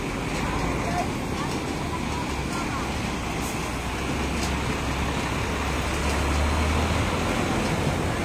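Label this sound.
truck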